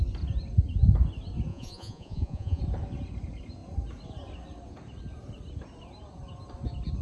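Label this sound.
birds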